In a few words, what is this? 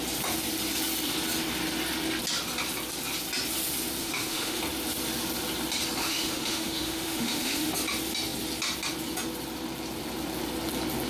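frying pan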